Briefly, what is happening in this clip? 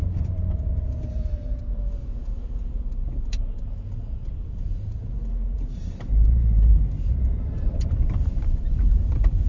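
Car heard from inside the cabin while driving.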